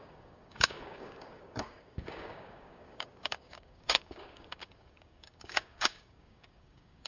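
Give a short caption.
Scattered gunshots, about a dozen sharp cracks at irregular intervals, some trailing a short echo.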